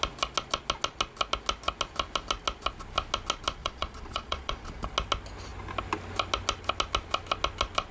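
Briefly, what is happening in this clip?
Kitchen knife slicing garlic cloves on a bamboo chopping board.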